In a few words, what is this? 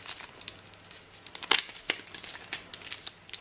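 plastic sleeve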